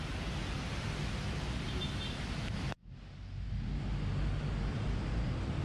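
Rainy street ambience: a steady noise of traffic and rain on a wet road. It drops out abruptly about two and a half seconds in, then comes back.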